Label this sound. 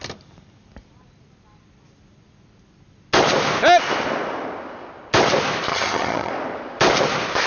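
rifle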